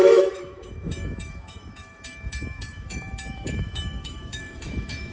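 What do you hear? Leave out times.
Level-crossing bell ringing steadily while the steam locomotive Duke of Edinburgh approaches.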